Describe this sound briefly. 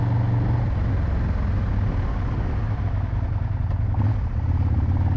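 Aprilia RSV 1000 R Tuono's 60-degree V-twin engine running while the bike rides along.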